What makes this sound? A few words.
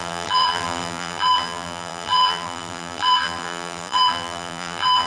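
heart monitor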